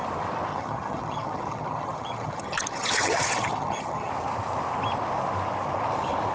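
A hooked barbel splashing at the surface of the river, one short splash about three seconds in, just after a sharp click. A steady faint hiss runs underneath.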